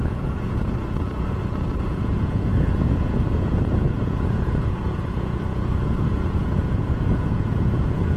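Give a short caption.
Motorbike riding along an open road at speed: a steady rush of wind and road noise, with the engine's faint wavering whine.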